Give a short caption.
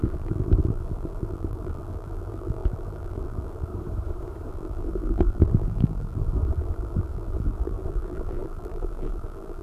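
Muffled low rumble of a camera submerged in a shallow pond, heard through its waterproof case, with a few faint knocks from the camera being handled.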